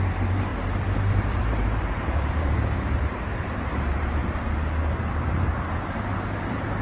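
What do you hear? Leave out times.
City street traffic noise: a steady wash of passing cars with a strong low rumble.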